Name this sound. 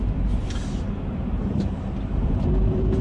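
car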